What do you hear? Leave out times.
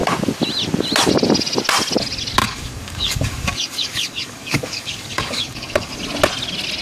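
Wooden stakes being pounded into dirt ground: a series of sharp, irregularly spaced knocks.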